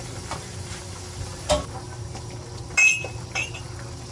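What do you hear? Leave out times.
Cookware clinking while chicken feet adobo is stirred in a nonstick frying pan with a wooden spatula, the metal pan lid set aside.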